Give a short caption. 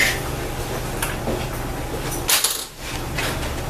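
Small metal parts of a TH400 transmission being handled on a steel workbench: scattered light clicks and clinks.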